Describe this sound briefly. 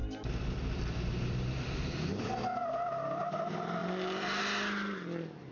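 Lifted GMC Sierra Denali HD pickup pulling away.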